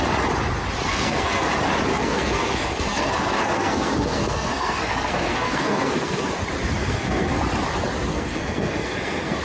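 Small sea waves breaking and washing up a pebble beach, the surf swelling every couple of seconds, with wind rumbling on the microphone.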